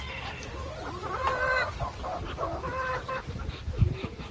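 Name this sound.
chicken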